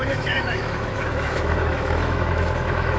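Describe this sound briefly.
Tractor engine running steadily under load as it pulls a tine cultivator through a field.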